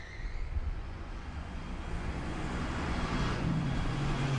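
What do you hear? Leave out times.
A motor vehicle passes close by in the street.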